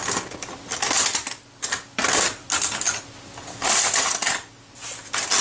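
Small metal hand tools clicking and clattering in about six short bursts as a pair of tweezers is picked out from among them.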